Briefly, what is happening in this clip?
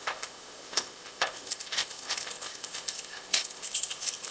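Small metal clicks and scrapes from handling a Swiss Army knife and a steel split key ring.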